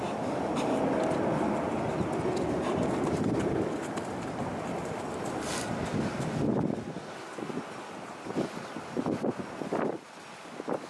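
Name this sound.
footsteps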